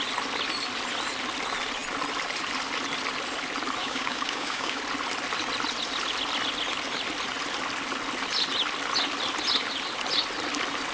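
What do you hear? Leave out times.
Steady trickle of running water, with ducklings peeping.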